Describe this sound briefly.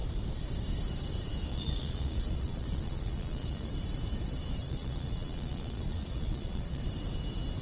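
Tropical forest insects keeping up a steady, high-pitched drone over a low hiss.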